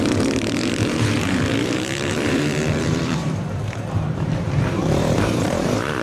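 Motocross bike engines revving hard as riders pass close by, the pitch rising and falling as they go past.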